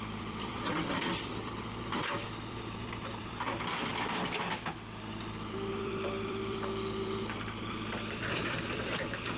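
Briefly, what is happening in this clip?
JCB backhoe loader's diesel engine running steadily while the backhoe bucket digs through rocky soil.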